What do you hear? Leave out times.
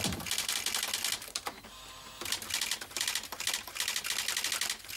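Typewriter keys being struck in fast, continuous runs.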